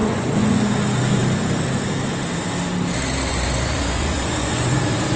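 Radio-controlled drift car running and sliding on a tiled floor: a steady high motor whine over a low hum. A low rumble joins about three seconds in.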